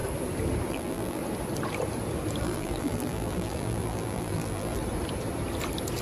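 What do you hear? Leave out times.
Creek water running steadily, an even rushing sound, with a few faint ticks scattered through it.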